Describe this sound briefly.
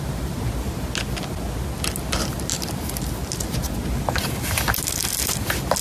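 Planetary gearbox parts of a Makita 6270D drill handled by hand during disassembly and cleaning. There are light clicks of small metal gears against the plastic gear housing, and three brief bouts of scratchy scraping and rustling.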